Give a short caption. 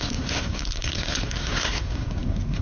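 Charred, dry banana-leaf wrapping of a grilled parcel being torn open and unfolded by hand, crackling and rustling.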